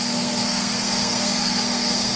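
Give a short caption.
Belt grinder running with a steady low hum while a hardened steel knife blade is ground on its abrasive belt over a large contact wheel, an even hiss of steel on the belt.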